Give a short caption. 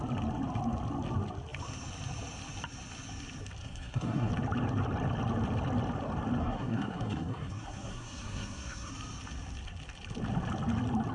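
Scuba diver breathing through a regulator underwater.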